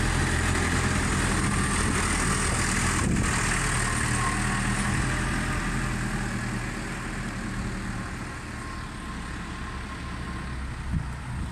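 Ursus C-350B 47 hp compact tractor's diesel engine running steadily as the tractor drives off, getting quieter as it moves away. A sharp knock about three seconds in.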